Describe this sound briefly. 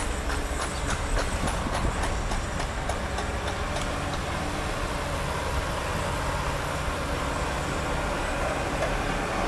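Steady low rumble of a large passing vehicle.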